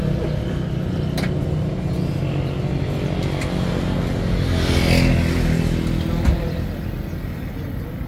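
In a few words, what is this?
vehicle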